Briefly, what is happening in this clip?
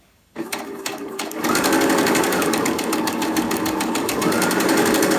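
Electric sewing machine sewing a blind hem stitch with the blind hem foot.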